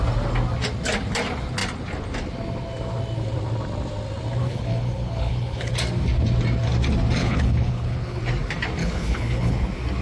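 JCB 3DX backhoe loader's diesel engine running steadily, with a series of sharp knocks and clatter from the working machine.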